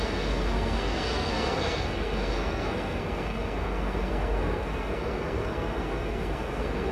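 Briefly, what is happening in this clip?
Freight train rolling past close by: a steady rumble and clatter of coal cars' steel wheels over the rails and switches, with diesel locomotives.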